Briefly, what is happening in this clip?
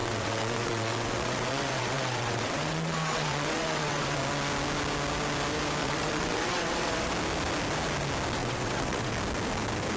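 Off-road race buggy's engine heard from inside the cockpit at racing speed, revving up and dropping back repeatedly as the driver accelerates and shifts, over a constant loud rush of wind and track noise.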